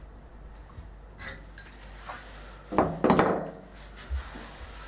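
Metal clinks and clanks of tools and lathe fittings being handled at a stopped wood lathe: a few light knocks, then a loud cluster of sharp clanks about three seconds in, and a couple more softer ones near the end.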